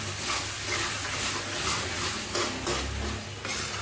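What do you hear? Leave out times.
Flat metal spatula scraping and clinking irregularly against a metal kadai as a thick tomato-onion pav bhaji masala is stirred, with the masala sizzling as it fries.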